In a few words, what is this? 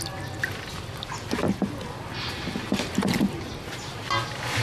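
pouring water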